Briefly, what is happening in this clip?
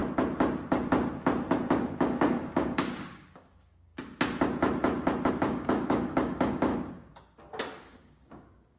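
Rapid light hammer taps on a knockdown tool held against a pickup truck's bed-side sheet metal: paintless dent repair, tapping down high spots in the panel.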